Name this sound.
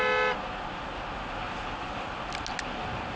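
car horn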